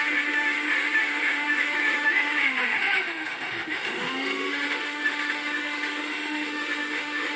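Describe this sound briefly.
Philips 750-watt mixer grinder motor running, worked on its pulse button.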